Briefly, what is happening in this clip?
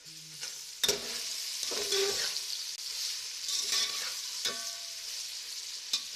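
Diced chicken, potatoes and carrots sizzling as they fry in a metal pot, stirred with a metal spatula that scrapes and clinks against the pot.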